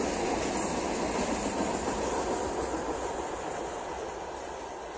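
A short freight train of tank wagons hauled by a VL10U electric locomotive, its wheels rumbling on the rails as it runs past and away, steadily fading.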